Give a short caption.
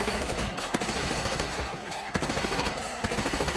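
Sustained automatic rifle fire.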